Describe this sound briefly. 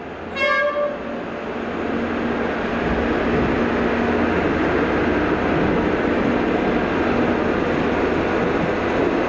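Road-rail vehicle running on the rails inside a tunnel, its engine rumbling steadily.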